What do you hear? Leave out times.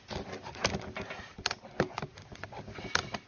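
Handling noise.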